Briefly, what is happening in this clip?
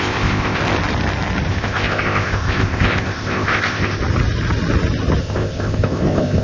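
Heavy wind noise buffeting the microphone of a motorcycle riding at speed, with the motorcycle's engine running steadily underneath.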